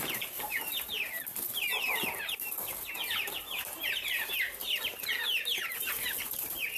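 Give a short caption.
A flock of young chickens peeping without a break, many short, falling calls overlapping one another.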